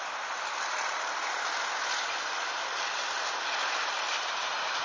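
A ChME3 diesel shunting locomotive approaching along the track: a steady rushing noise that grows slowly louder.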